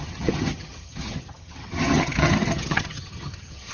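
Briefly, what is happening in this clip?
Dry leaves and plant litter rustling and crackling, with scattered knocks, as a bamboo tube trap is worked into a land crab burrow.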